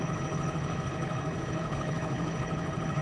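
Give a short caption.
News helicopter's engine and rotor noise, a steady drone with several steady high-pitched whines above it.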